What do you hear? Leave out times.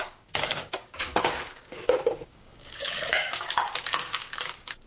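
Dishes and cutlery clinking as food and drink are handled.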